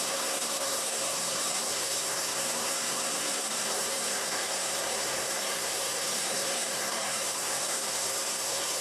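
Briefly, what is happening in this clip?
Model vertical double-acting steam engine running steadily, driving a small dynamo by belt, with a continuous hiss. A faint tone in the running sound wanders slightly as the engine's speed is varied a little.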